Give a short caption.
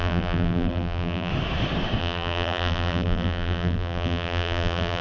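Boeing 737's two turbofan engines running steadily as the airliner rolls along the runway close by.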